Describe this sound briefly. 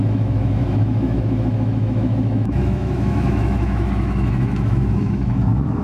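Lowered Chevrolet pickup trucks' engines running with a steady deep exhaust rumble.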